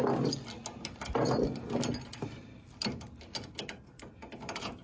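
Steel tie-down chain rattling and clinking as it is handled and hooked up, with sharper metal clanks, the loudest at the start and another about one and a half seconds in.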